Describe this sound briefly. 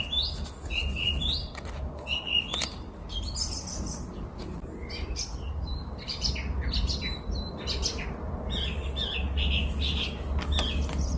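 Small birds chirping throughout, in quick runs of short high notes, over a low steady rumble.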